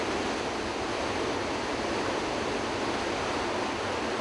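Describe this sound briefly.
Floodwater pouring through Kaw Dam's open spillway gates and churning below them.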